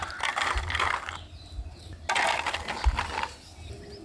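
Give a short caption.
Handling noise while a gift is unwrapped.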